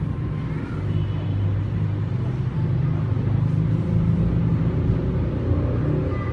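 Water spraying from a hand-held shower hose during a dog's bath, over a steady low machine hum.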